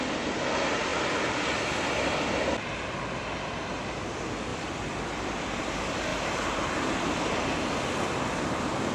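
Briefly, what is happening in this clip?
Bombardier Dash 8-Q200 turboprop's engines and propellers running on the runway, a loud steady propeller noise that swells a couple of times.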